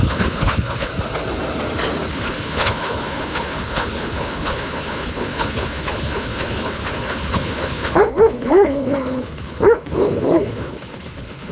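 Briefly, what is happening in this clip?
A handheld blower runs, aimed at a malamute's wet fur.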